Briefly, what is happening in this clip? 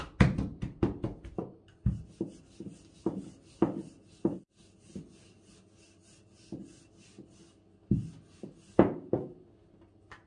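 Thin wooden rolling pin working baklava dough on a wooden tabletop: irregular knocks and clacks of the pin on the table and dough, with soft rubbing between them.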